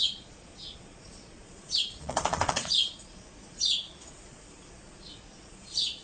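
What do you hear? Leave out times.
Rosy-faced lovebird calling.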